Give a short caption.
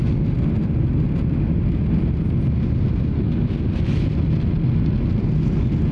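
Jet airliner cabin noise at a window seat: a steady roar of engines and rushing air.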